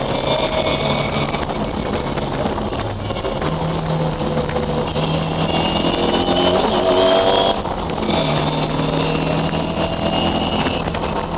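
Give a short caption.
Historic Ford Escort rally car's engine heard from inside the cabin at full stage pace, revving hard. Its pitch climbs again and again and falls back sharply several times as the car is driven through the stage.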